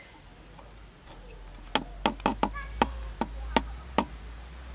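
A plantation worker's harvesting tool chopping in an oil palm plantation: about eight sharp strikes in quick, uneven succession, starting about one and a half seconds in.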